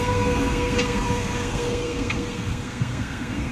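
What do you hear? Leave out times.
SBB RABDe 500 ICN tilting electric train pulling out.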